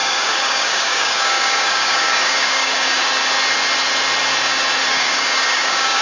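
Steady, even hiss with a few faint steady high tones and a weak low hum, unchanging throughout.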